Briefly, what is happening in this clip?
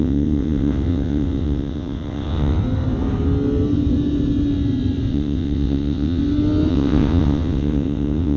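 Kawasaki ZX-25R's 250 cc inline-four running at high revs while ridden.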